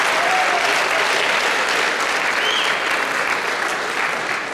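Audience applauding, the clapping slowly tapering off.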